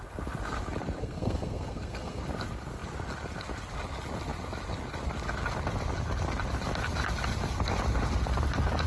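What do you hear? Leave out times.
Skis hissing and scraping over packed snow on a downhill run, with wind buffeting the microphone.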